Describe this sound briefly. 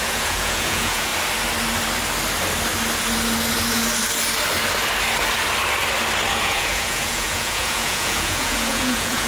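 Hornby Class 47 model locomotive and five coaches running on model railway track.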